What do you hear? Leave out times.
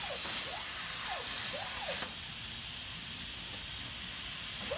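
CNC plasma cutting table cutting sheet steel: a loud, steady hiss from the plasma arc and its air, with many short rising and falling whines from the gantry drives as the torch moves and changes direction.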